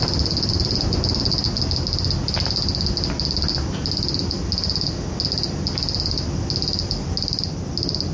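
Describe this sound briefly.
Cicadas singing.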